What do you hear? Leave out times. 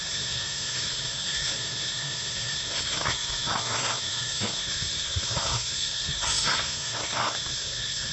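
Steady high-pitched chorus of insects shrilling outdoors.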